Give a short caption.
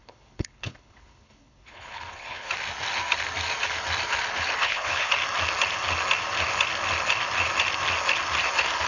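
Scattered light clicks and taps of plastic parts being handled on a 3D-printed Subaru EJ20 engine model.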